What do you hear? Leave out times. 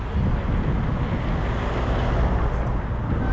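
Wind rumbling on the microphone during a bicycle ride along city streets, over a steady noise of road traffic.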